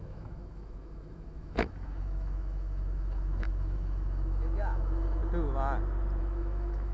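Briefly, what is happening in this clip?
Motorcycle ride with wind buffeting the camera microphone over engine sound, a loud steady low rumble.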